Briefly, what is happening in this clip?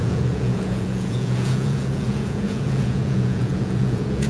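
Steady rumble of heavy vehicle traffic.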